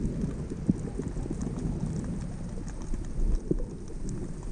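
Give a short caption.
Water noise heard underwater through a submerged camera: a muffled, continuous low rumble of moving water, with many faint sharp ticks scattered through it.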